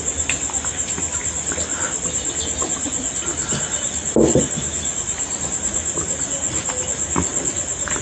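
Fingers mixing rice by hand with faint soft squishes and small ticks, and one sharp knock about four and a half seconds in. A steady, finely pulsing high-pitched trill runs underneath.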